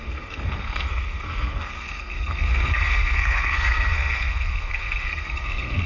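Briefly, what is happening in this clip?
Skis scraping and hissing over packed snow on a downhill run, swelling and fading with each turn, over a steady low rumble of wind buffeting the microphone.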